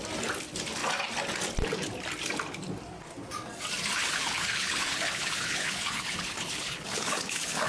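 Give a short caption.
Water running and splashing, with small knocks and clatters of handling mixed in.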